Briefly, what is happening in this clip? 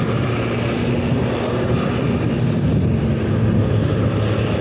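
Steady engine hum and tyre-on-road noise from vehicles driving on a road behind a coach bus, holding an even pitch without sharp events.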